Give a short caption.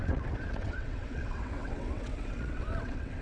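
Mountain bike descending a dirt singletrack: wind rushing over the microphone over the rumble of tyres on dirt, with the bike rattling and clicking over bumps.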